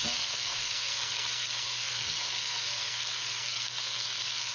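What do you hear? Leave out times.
Chopped vegetables (squash, eggplant, tomato and green beans) sizzling steadily in hot oil in a pot, stirred and turned with a wooden spoon.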